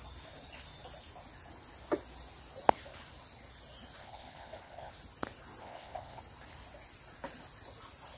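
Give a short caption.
Steady high-pitched drone of an insect chorus, with scattered faint clicks and rustles from the branches and leaves being handled in the tree.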